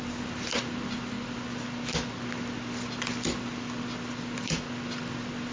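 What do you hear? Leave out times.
Game cards being set down on a table one at a time.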